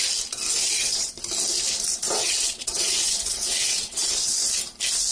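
Dried red kidney beans stirred with a metal spatula in a dry metal wok, the hard beans rattling and scraping against the pan in repeated sweeps, about one a second. The beans are being lightly dry-roasted to warm them.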